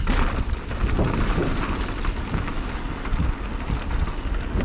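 Mountain bike riding fast down a loose dirt trail: tyres crunching over the surface and the bike rattling over bumps, with wind rumbling on the microphone.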